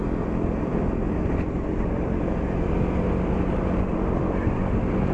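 Motorcycle running steadily while being ridden, a continuous low rumble with a faint steady engine tone underneath.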